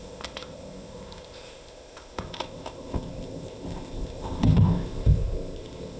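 A hand handling a 3D-printed PLA display case: a few light clicks, then a sharp knock about four and a half seconds in and a smaller one half a second later as it takes hold of the case.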